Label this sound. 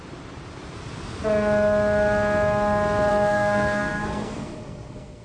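ship horn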